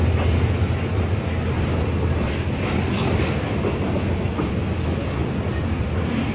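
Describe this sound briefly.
Passenger train running, heard from inside the carriage at an open window: a steady low rumble of wheels and running gear, with a few faint clicks from the wheels on the track.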